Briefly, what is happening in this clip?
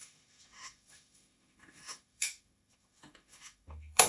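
Short hard clicks and knocks of wick holders being lifted off candle jars and handled over a wooden table.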